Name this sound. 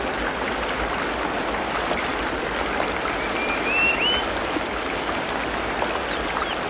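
rain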